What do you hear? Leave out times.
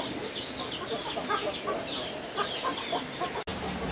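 A flock of chickens, faint: hens clucking and chicks cheeping, with many short high peeps throughout.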